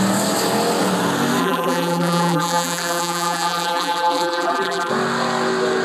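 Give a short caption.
Two drag-racing cars' engines at full throttle, accelerating away down the strip after launch.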